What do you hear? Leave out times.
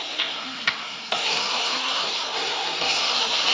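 Electric compound miter saw cutting hardwood strips to length, over and over.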